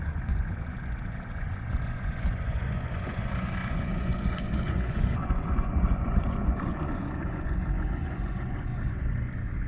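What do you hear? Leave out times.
Model railway locomotive running on the track.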